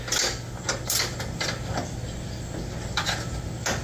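A few scattered light clicks and taps of hands handling parts in a car's engine bay, over a faint steady low hum.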